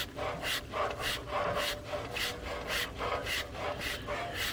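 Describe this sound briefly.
Sewer inspection camera's push cable being fed along a 4-inch sewer line.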